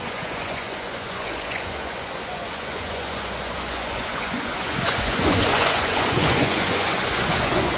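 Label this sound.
river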